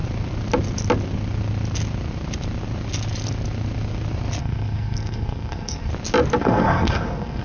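Light clicks and rattles of a fishing lure's hooks and tackle being handled while a fish is unhooked. A cluster of louder clicks and knocks on the plastic kayak comes about six seconds in.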